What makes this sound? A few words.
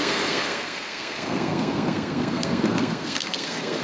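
blowing on fire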